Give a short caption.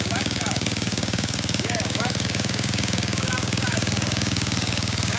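Small gasoline engines of custom-built motorized chopper bicycles running steadily close to the microphone, in an even, unbroken drone.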